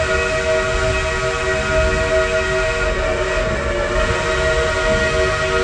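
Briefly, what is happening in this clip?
Steam locomotive's chime whistle sounding one long, steady chord of several notes, over the low rumble of the train rolling slowly.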